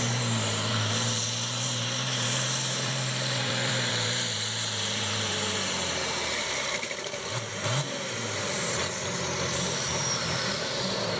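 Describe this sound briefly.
International Harvester pulling tractor's diesel engine running hard at full throttle while dragging a weight-transfer sled.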